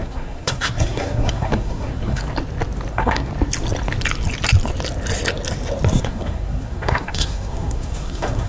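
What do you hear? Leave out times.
Close-miked eating sounds: a person biting into and chewing spicy fried chicken and rice, with many short crunches and wet mouth clicks.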